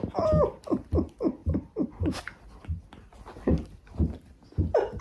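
Small dogs play-wrestling, giving a rapid run of short, falling yips and whines, with a brief pause about three seconds in.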